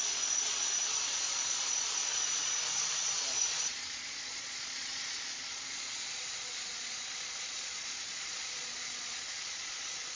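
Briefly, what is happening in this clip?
Angle grinder fitted with a wire wheel brush, running at full speed and scrubbing rust and dirt off metal air-compressor pump parts: a steady high motor whine over the hiss of wire bristles on metal.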